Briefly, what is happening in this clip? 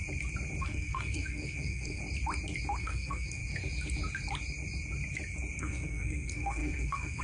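Water dripping and trickling from above into a blue plastic basin partly full of water.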